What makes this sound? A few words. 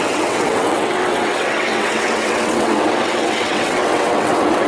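race car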